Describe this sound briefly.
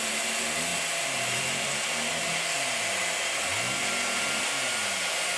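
Chainsaws working wood, the two-stroke engine pitch rising and falling as the cut takes load and the throttle is eased.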